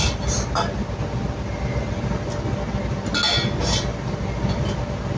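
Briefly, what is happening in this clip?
Kitchenware clinking lightly off to the side.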